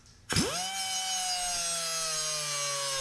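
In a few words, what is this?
cutoff tool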